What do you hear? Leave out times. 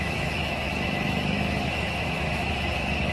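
Cat purring.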